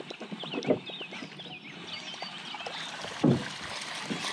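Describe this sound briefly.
A fishing reel cranking a topwater lure back to the boat, a faint rapid ticking.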